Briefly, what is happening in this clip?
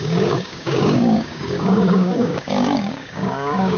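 Male African lions fighting at close range: loud, overlapping roars and snarls that keep coming without a break.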